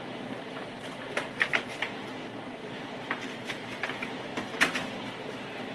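Pomeranian puppy's claws scratching and clicking on a shopping bag as it scrambles about inside it, in irregular bursts of quick taps and scrapes, loudest around one and a half seconds in and again about four and a half seconds in.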